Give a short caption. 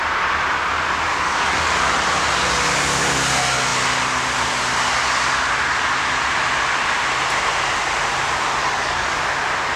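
Airbus A380's four jet engines rumbling as it rolls along the runway, with wind buffeting the microphone.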